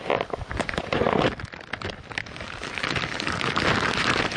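Plastic bags crinkling and rustling as they are handled and unwrapped. Irregular crackles run throughout, with a louder rustle a little under one and a half seconds in and denser, steady crinkling in the last couple of seconds.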